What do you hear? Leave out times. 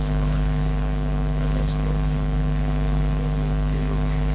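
Loud, steady electrical mains hum on the microphone and sound system: an unchanging low buzz with a ladder of overtones. Faint voices murmur underneath.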